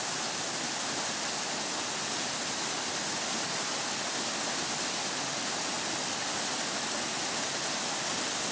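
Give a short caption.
Small forest waterfall: many thin streams of water falling over a mossy rock ledge and splashing onto the rocks below, a steady, even rush with a bright hiss.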